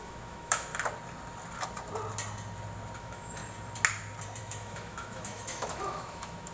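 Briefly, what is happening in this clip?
Scattered clicks and light knocks of sheet-metal fluorescent fixture housings being handled and fitted together.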